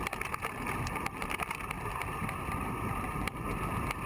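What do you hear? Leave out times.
Mountain bike ridden fast down a rocky, loose-gravel trail: a steady rush of wind on the camera's microphone with tyres crunching over stones and the bike rattling in many small knocks.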